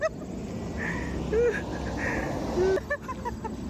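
A woman sobbing with emotion, with short, broken cries and gasps, over a steady low rumble.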